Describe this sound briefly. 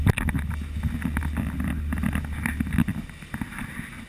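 Motor yacht under way: a steady low engine drone under rushing water and wind on the microphone.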